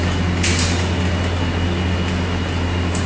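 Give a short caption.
Linear actuators of an aluminium-framed walking robot working its legs.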